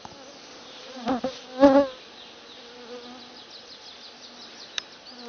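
A flying insect buzzing near the microphone, loudest in two close passes about one and a half seconds in, its pitch wavering as it goes by. A faint steady hum carries on under the rest.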